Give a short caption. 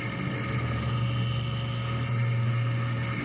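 DIY CNC milling machine's spindle whining steadily as an end mill cuts an aluminium block.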